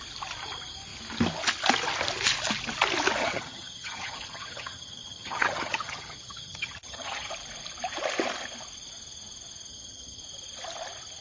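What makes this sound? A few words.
water splashing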